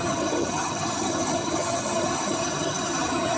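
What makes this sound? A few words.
gas torch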